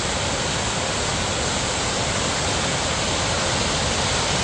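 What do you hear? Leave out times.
Steady rushing of water, a continuous even roar with no breaks.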